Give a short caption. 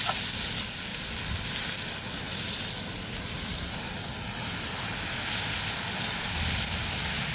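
Vegetables sizzling steadily in a cast-iron Dutch oven hung over an open wood fire as slabs of sauced pork ribs are laid in on top.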